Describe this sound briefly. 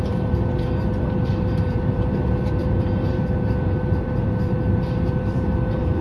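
Steady cabin drone inside a parked Boeing 737 MAX 8 before engine start, the air-conditioning and auxiliary power running with a constant low rumble and two steady whines, and a few faint clicks.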